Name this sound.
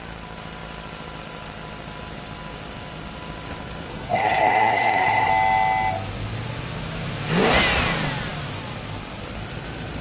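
truck horn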